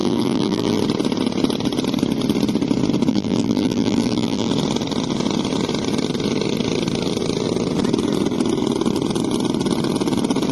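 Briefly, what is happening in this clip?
Four two-stroke chainsaw engines of a large-scale B-29 model airplane running steadily together as it taxis.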